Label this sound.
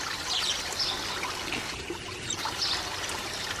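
house sparrow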